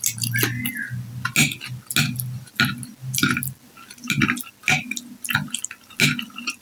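Metal fork clicking and scraping against a ceramic plate while picking up pasta: a string of sharp clicks, the loudest about a second and a half apart, with faint soft chewing between them.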